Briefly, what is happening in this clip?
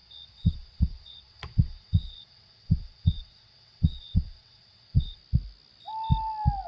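A steady rhythm of heartbeat thumps is the loudest sound throughout.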